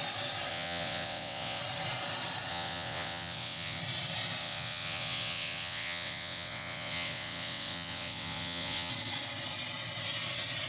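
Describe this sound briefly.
Steady, loud rushing hiss of air from a cleaning hose working dust out of an induction motor's housing during overhaul.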